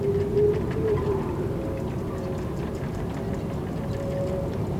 wind blows through the rigging
the city, the country & me: july 16, 2009